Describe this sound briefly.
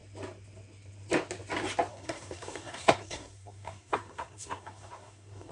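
Plastic and cardboard toy-car packaging being handled: rustling, with a string of small clicks and taps.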